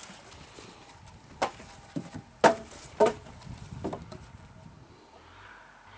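Thin logs and poles thrown off a trailer onto a woodpile, clattering as wood knocks against wood: about five sharp knocks over a few seconds, the loudest near the middle.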